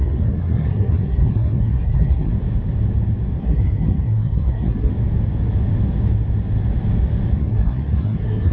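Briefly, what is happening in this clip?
Steady cabin noise inside an Embraer 170 airliner descending on approach: the low drone of its General Electric CF34 turbofan engines mixed with rushing airflow, heard from a window seat over the wing.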